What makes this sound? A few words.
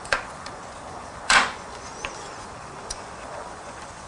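hand tools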